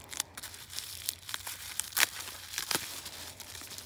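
Plastic bubble wrap being pulled open and torn away by hand, crinkling with irregular sharp crackles, the loudest two a little after two seconds and near three seconds.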